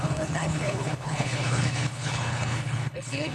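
A nearby engine running at idle, a steady low rumble with a fast even pulse, which falls away about two and a half seconds in. Faint voices sound over it.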